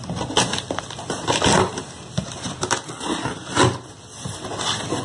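Cardboard shipping box being opened by hand: the flaps and packing tape crackle and scrape, with two sharper snaps about one and a half and three and a half seconds in.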